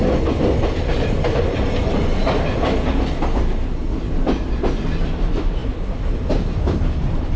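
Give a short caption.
Sri Lankan passenger train carriage running along the track, heard from inside the coach with its windows open: a steady, loud rumble and rattle of the car body, with irregular sharp clicks from the wheels on the rails.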